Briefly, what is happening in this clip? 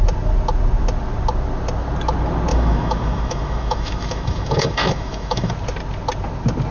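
Inside a manual SEAT car, the engine and road rumble fade as the car slows to a stop.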